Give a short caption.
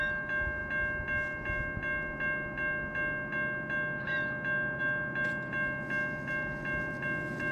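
Railway level-crossing bell ringing steadily in an even repeated rhythm while the gates are down. Under it.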